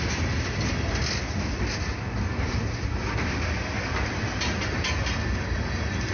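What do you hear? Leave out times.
Freight cars of a passing train, tank cars and coil cars, rolling by at close range: a steady low rumble with wheels clicking over rail joints, and sharp clanks now and then.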